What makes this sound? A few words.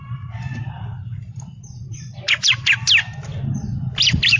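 prinia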